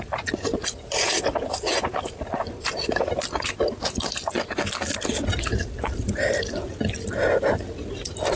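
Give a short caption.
Close-up wet eating sounds: fingers squishing and mixing oily curry-soaked rice on a plate, with many short wet clicks and smacks of chewing.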